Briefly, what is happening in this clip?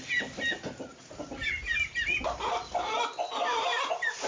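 Chickens clucking.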